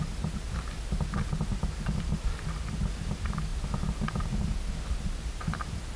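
Footsteps crunching and crackling over dry leaf litter and loose stones on a forest path, over a constant low rumble.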